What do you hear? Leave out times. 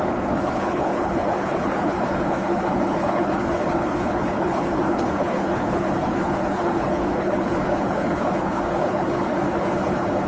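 Cabin noise of a Boeing 737-800 in flight.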